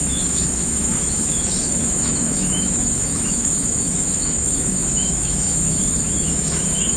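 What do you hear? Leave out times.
Crickets trilling in a steady high drone over a low rumble of distant traffic, with small birds chirping in quick runs.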